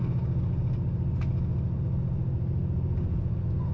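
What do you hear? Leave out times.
KiHa 85 series diesel express railcar in motion, heard on board: the Cummins engines drone steadily.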